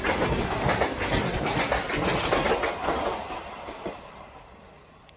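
Freight train wagons passing at speed, their wheels clattering over rail joints in quick, dense clicks. The last wagon goes by about three seconds in, and the rumble then fades steadily away as the train recedes.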